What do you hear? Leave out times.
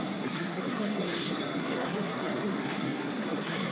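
Belt-driven line shafting running: flat belts turning overhead pulleys and wheels make a steady mechanical clatter and rumble with a thin high squeal.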